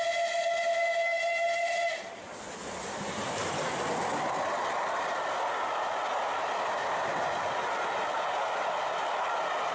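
Steam locomotive whistle sounding one steady chord that cuts off about one and a half seconds in, then the continuous rush of the locomotive and its Pullman coaches passing at speed.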